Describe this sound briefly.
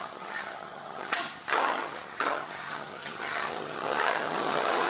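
Skateboard wheels rolling over concrete.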